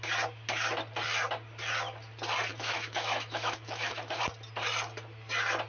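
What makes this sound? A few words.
spatula stirring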